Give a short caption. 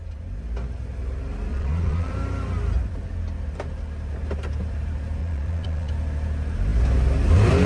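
Side-by-side's engine revving up and easing off again and again as it pushes through deep snow, its pitch rising and falling.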